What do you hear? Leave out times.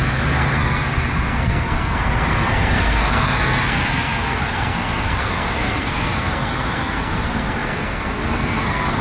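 Steady low rumble of background noise, like road traffic, with no peacock call.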